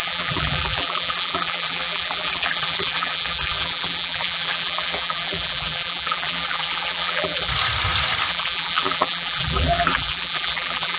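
Parshe fish (small mullet) frying in hot oil in a kadai, a steady sizzling hiss. There are a few soft bumps as more pieces are laid into the pan with a spatula.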